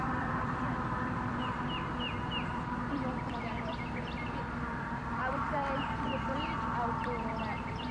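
Small birds chirping in short, quick repeated calls, in two bouts, over a steady low background hum.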